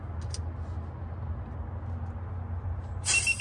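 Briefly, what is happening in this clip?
Handheld gas leak detector pen sounding its alarm.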